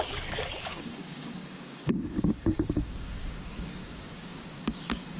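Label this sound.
fish splashing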